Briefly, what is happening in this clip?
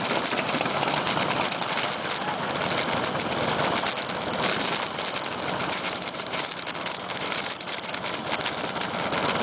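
Motorcycle engines idling and running at low speed, a steady engine noise throughout.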